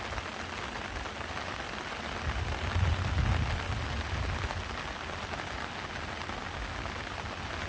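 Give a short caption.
Steady rain falling, an even patter.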